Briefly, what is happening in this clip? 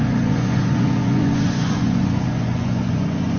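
Machinery of a paper egg tray production line running with a steady, low, pitched drone that shifts slightly in pitch now and then.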